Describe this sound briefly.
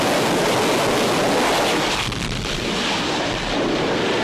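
Lockheed Martin F-35B's Pratt & Whitney F135 engine and lift fan running at high power in a vertical-landing hover: a loud, steady rush of jet noise.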